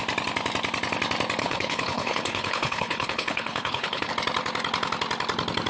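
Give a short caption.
Tubewell pump engine running with a steady, rapid chugging beat, with water gushing from the outlet pipe into the irrigation channel.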